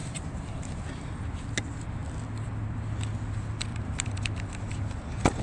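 Handling noise from an on-camera microphone with a furry windscreen being gripped and moved: scattered clicks and rubbing, with a few louder knocks about five and a half seconds in, over a low steady rumble.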